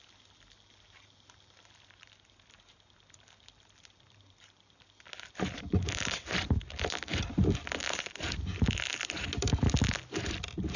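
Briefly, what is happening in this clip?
Fishbowl slime, thick slime full of flat plastic beads, being squeezed and pressed in the hands, making a dense, crunchy crackling.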